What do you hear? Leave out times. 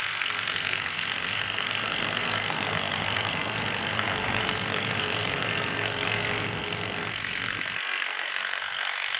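Allis-Chalmers WC tractor's four-cylinder engine running steadily on the belt, driving a threshing machine, mixed with the thresher's own steady running noise.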